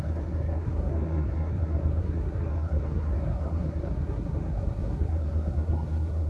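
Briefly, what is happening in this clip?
Steady low rumble of a car driving slowly along a road.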